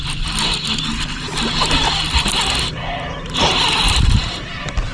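Baitcasting reel being cranked to bring in a hooked fish, a steady mechanical whir of the reel gears. A louder rushing burst of noise comes about three and a half seconds in.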